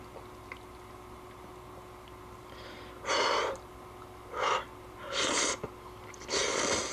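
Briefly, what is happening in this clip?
A person slurping instant ramen noodles.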